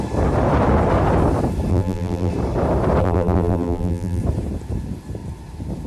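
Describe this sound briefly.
EP20 electric locomotive with the 'Strizh' express train passing: a loud, noisy rush of the train that swells and fades several times.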